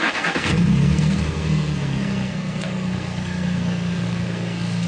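2003 Nissan 350Z's 3.5-litre V6 running through a GReddy titanium H-pipe true-dual exhaust, heard from inside the cabin. The engine note gets sharply louder about a second in, then settles to a steady low hum.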